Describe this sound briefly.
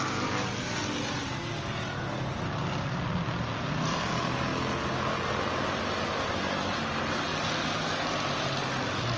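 A pack of hobby stock race cars running laps on a short oval, their engines blending into one continuous drone that swells and eases as the cars come round.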